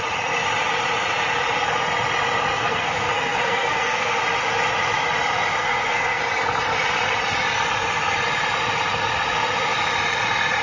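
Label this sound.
gas torch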